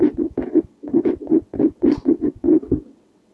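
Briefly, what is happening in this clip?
Parker Jotter fountain pen nib scratching across paper in handwriting.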